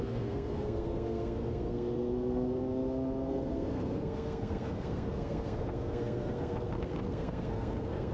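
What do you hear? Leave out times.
Motorcycle engine heard from on board the moving bike, accelerating up through the gears.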